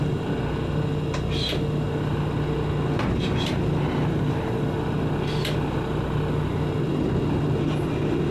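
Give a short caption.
Steady drone of the 1999 Carver 504 motor yacht's engines running slow during docking.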